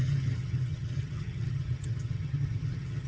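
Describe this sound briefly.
Close-miked eating.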